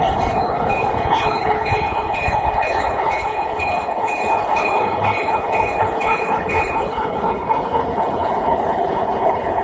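Large-scale model train running along its track, heard from a car it is carrying: a steady rolling rumble with a hum and regular clicking, about two clicks a second, that stops about seven seconds in.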